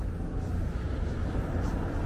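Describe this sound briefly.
Street traffic: a steady low rumble of engines.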